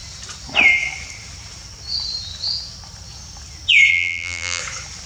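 A bird calling twice, about three seconds apart: each call is a high whistle that drops quickly in pitch and then holds briefly on a steady note, with fainter short chirps in between.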